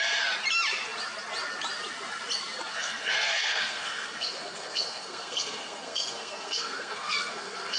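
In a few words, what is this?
cockatoo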